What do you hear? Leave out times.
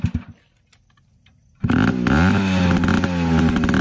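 TVS Max 100 motorcycle's single-cylinder engine blaring through a large metal trumpet horn fitted to its silencer outlet, very loud and strongly pitched.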